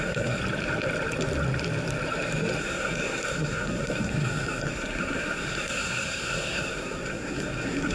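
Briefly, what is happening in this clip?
Underwater ambience of a scuba dive.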